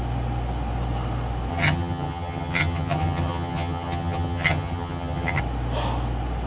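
A dozen or so short, sharp computer clicks, scattered unevenly from about one and a half seconds in until a little past six, over a steady low hum.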